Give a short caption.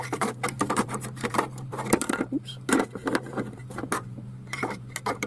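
Irregular plastic clicks, taps and rattles from hands handling a truck's overhead console panel while fitting a light-bar switch and its wiring connector.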